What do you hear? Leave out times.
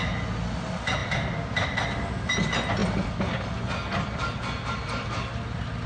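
Hydraulic demolition excavators at work on a concrete bridge.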